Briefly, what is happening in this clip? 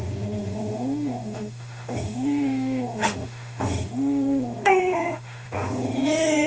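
A dog vocalizing in a string of drawn-out sounds that rise and fall in pitch, about six in a row, as if talking.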